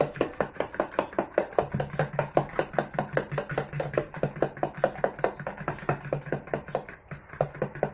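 A fork beating eggs by hand in a plastic tub: rapid, even clicking strokes of metal against plastic, about six a second, easing briefly about seven seconds in. A steady low hum runs underneath.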